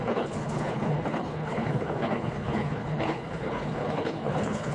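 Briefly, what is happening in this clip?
JR 701 series electric train running steadily, heard from inside the car: a continuous rumble of wheels on rail with the clickety-clack of wheels passing over rail joints.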